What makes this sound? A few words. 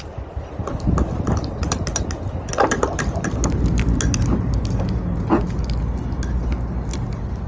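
pepper mill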